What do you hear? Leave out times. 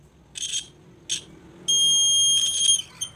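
Piezo buzzer of a homemade buzz-wire game beeping in short, irregular bursts, each time the hand-held wire loop touches the bent wire course and closes the circuit. It is a single high tone.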